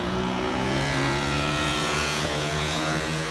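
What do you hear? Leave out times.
Motorcycle engines passing along the road below.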